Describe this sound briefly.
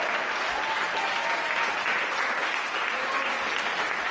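Small crowd of spectators applauding steadily, dense hand clapping with a few voices mixed in.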